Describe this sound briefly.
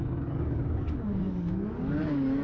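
Drag race car's engine holding a steady note.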